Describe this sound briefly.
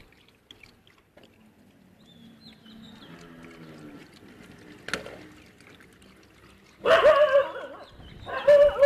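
Stray puppies barking: a quiet stretch.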